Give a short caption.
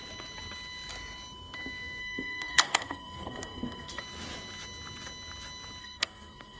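Scattered clicks and light knocks of a compression tester's hose and quick-coupler fitting being handled and moved between spark-plug holes on a VW 2.0 FSI engine.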